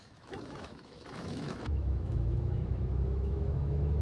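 Steady low engine rumble heard from inside a moving shuttle bus, starting suddenly about two seconds in. Before it, only fainter outdoor background noise.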